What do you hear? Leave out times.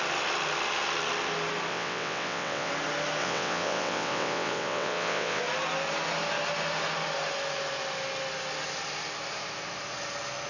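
Farm tractor's diesel engine running hard under full load, pulling a weight-transfer sled.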